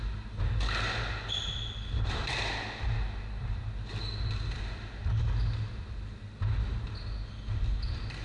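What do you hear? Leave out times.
Squash rally.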